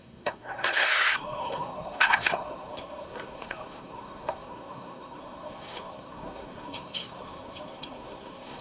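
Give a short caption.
Cooking sounds.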